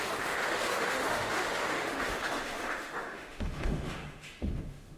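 Audience applauding, fading out after about three and a half seconds, followed by a few dull thumps.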